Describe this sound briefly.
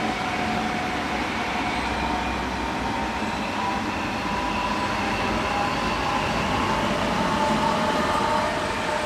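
ICE 3 electric high-speed train running past on the tracks, growing louder as it approaches. Its rolling noise carries several steady whining tones from the electric drive.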